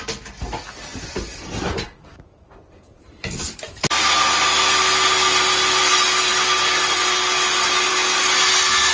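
A few knocks as a wooden batten is handled, then a circular saw starts about three and a half seconds in and runs steadily for about six seconds, cutting through the timber, before stopping near the end.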